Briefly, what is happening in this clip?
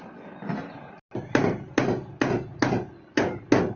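Claw hammer striking lintel formwork of steel shuttering plates and timber.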